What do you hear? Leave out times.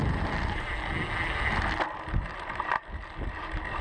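Wind buffeting the microphone of a camera on a mountain bike riding over a gravel and dirt trail, with the tyres rolling on the gravel and the bike rattling over bumps.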